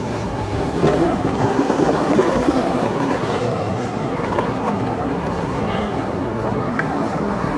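Ocean wash surging over a rock ledge, a steady rush of surf with wind on the microphone, and a few faint knocks between about one and two and a half seconds in.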